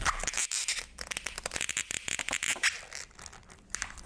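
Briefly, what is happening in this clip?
Latex modelling balloons being handled and twisted in the hands.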